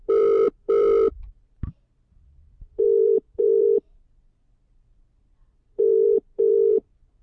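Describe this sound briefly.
Telephone ringing in a double-ring pattern.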